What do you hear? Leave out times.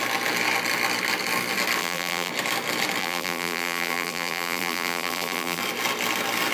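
Stick-welding arc from a 6011 electrode on the steel mower deck.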